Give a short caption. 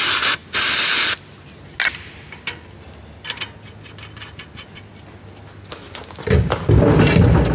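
Hand tools on a wheel loader's axle hub bolts: short separate bursts of ratcheting and metal clicking, with quiet gaps between them.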